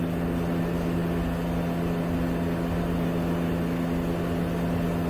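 Steady machine drone with a constant low hum, unchanging throughout: background noise that drowns out the hand-unscrewing of the oil filter.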